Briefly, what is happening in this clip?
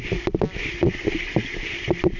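Swimming pool heard from underwater: a steady hum with frequent, irregular clicks and thumps from swimmers' strokes and kicks carried through the water.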